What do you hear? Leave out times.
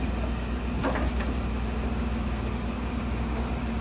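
Diesel engine of heavy earthmoving machinery running steadily.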